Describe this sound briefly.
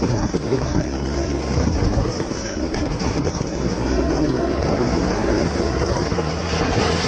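Sport motorcycle engine running at road speed, its pitch rising and falling several times with throttle and gear changes, under heavy wind noise on the microphone.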